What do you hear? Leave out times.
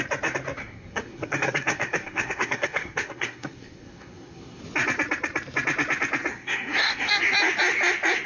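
Duck quacking and fast chattering in long runs of rapid, evenly repeated notes, broken by a few short pauses.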